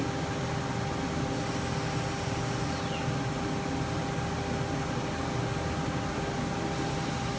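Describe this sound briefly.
Masterwood MW12.25K CNC nesting router running, a steady mechanical hum with two constant tones.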